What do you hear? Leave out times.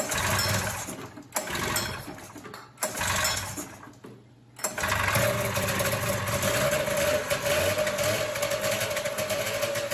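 Polaris Supersport snowmobile's two-stroke twin running.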